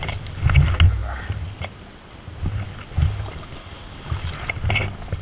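Knocks and bumps as a person climbs onto a moored stand-up jet ski from a wooden dock, the sharpest knock about a second in, with an uneven low rumble underneath. The engine is not running.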